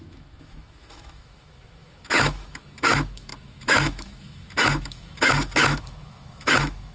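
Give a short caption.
Airsoft gun firing single shots, each a sharp snap, about two dozen in all.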